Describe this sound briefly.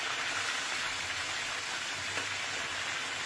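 Marinated beef and chicken gizzards sizzling in their liquid in a pan.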